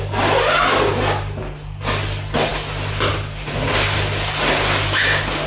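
Rustling and rubbing as the ring light and its tripod are handled during unboxing, with a few short sharp clicks and knocks, the loudest about four and a half seconds in. A low steady hum runs underneath.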